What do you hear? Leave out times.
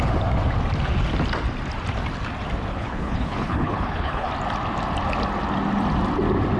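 Choppy lake water lapping and splashing against a plastic fishing kayak as it is paddled.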